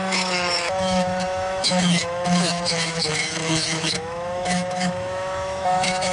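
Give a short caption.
A drill press spins a part while a flat file is held against it: a steady rasping over the motor's hum.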